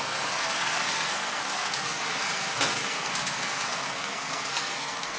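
H0m-scale model trains of the Rhaetian Railway rolling along the track: a steady hiss of wheels on rails, with a single sharp click about two and a half seconds in.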